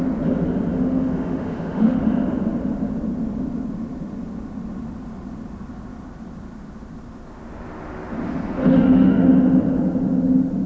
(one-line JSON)
{"title": "Genappe, Belgique - Inside the bridge", "date": "2016-04-15 13:10:00", "description": "Inside an higway bridge. Recording the expansion joint, with the intense reverberation of the trucks crossing.", "latitude": "50.62", "longitude": "4.53", "altitude": "83", "timezone": "Europe/Brussels"}